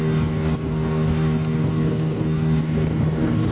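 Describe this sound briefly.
Outboard motor running hard under a loaded inflatable PVC boat, pushing it up onto the plane: a steady engine note over the wash of the water, with wind on the microphone.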